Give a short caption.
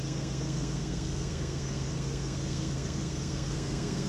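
Helicopter in flight: a loud, steady drone of engine and rotors with a constant low hum that does not change.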